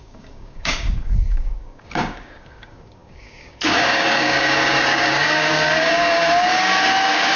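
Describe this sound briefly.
A couple of knocks first as the mixer's tilting head is lowered into place.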